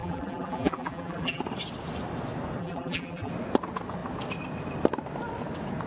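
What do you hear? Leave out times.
Tennis ball struck by rackets in a rally on a hard court.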